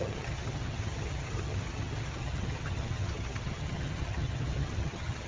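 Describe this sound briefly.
Steady rain falling, with several brief low rumbles rising out of it at intervals.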